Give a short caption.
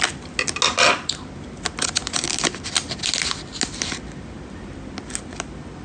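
Small foil candy wrapper crinkling and crackling in the hands, with sharp tearing as it is ripped open. The crackles come in quick clusters through most of the stretch.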